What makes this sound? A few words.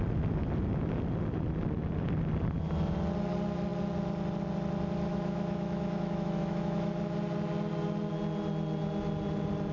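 drone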